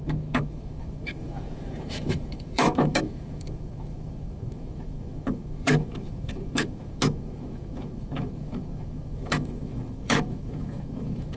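Scattered clicks and taps of plastic and metal printer parts being handled and fitted by hand with a screwdriver, with a few sharper knocks, the loudest about two and a half seconds in and near the end, over a faint steady low hum.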